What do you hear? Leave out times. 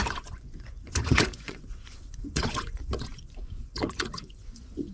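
Handling noises on a small fishing boat's deck: scattered knocks, clicks, scrapes and rustles as a caught fish is held in a towel and unhooked with hand tools.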